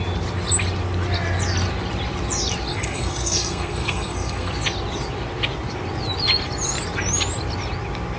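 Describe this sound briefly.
A flock of small birds gathered in a palm tree to roost at dusk, chirping constantly.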